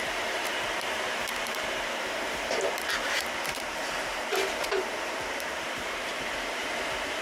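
Steady whirr of rack-server cooling fans, with a few light clicks and brief knocks from handling the open server chassis.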